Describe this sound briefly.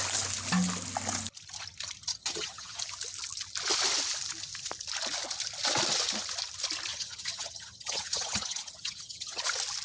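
Water splashing and sloshing as hands work a net full of live fish in shallow pond water, the fish thrashing in it.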